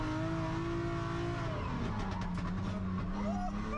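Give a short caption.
Mazda MX-5 four-cylinder engine revving hard while drifting, heard from inside the cabin, its pitch climbing and dipping over and over as the throttle is worked through the slides, with tyres squealing.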